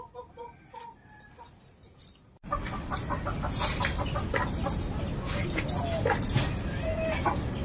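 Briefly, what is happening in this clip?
Chickens clucking over a steady outdoor background, with light clicks from vegetables being sliced on a boti blade and with a knife.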